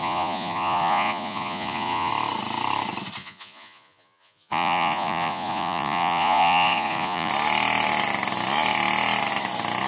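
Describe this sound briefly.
Two-stroke chainsaw engine running, its pitch rising and falling as it is revved.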